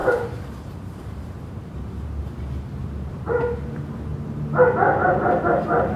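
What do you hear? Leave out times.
A dog barking in quick runs.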